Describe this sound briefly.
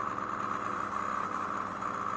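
Small speakers driven by a function generator, vibrating the mirrors of a homemade laser oscilloscope and giving out a steady tone.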